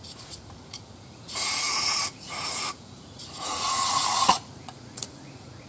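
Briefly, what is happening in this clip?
Aerosol carburetor cleaner sprayed through a thin straw into a carburetor's passages, a quick clean in place of a rebuild.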